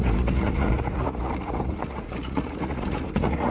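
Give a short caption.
Orbea Rise mountain bike descending fast over loose stone: tyres crunching on rock and the bike clattering with many small knocks throughout, under wind rushing over the microphone.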